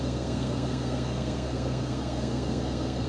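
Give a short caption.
Boeing 737's jet engines running steadily at low thrust: a constant hum and whine with no rise in pitch, short of takeoff power.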